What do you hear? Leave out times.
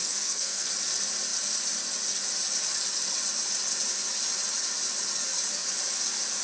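Kitchen faucet running steadily, a constant rush of water.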